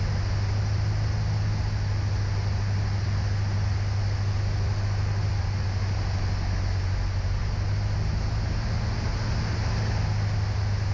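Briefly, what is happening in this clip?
Beechcraft Musketeer's single piston engine and propeller droning steadily inside the cockpit, with a strong low hum, on final approach to the runway.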